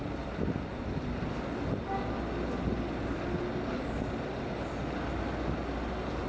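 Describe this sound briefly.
Steady low vehicle rumble with a few light knocks.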